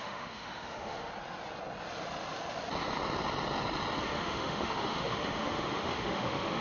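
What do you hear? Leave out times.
Handheld butane canister blowtorch burning with a steady hissing roar as its flame singes the hair off a cow's head.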